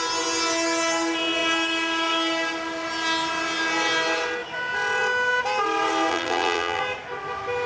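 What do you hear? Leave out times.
Many car horns honking at once in celebration, in long overlapping blasts that start and stop all through, over cars driving past.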